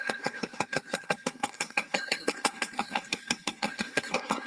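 Wooden pestle pounding garlic and chillies in a rusty metal can used as a mortar, a fast, even run of knocks at about five or six strokes a second.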